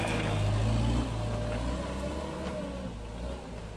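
A loaded light cargo truck's engine labouring as the truck passes close by and climbs a muddy slope. Its deep drone drops sharply about a second in, then fades steadily as the truck pulls away uphill.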